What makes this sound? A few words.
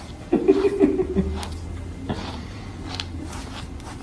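laughter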